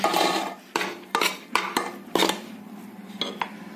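Metal spoon scraping and clinking against the side of a steel pot while stirring rice: a scrape at the start, then a string of sharp clinks, getting quieter toward the end.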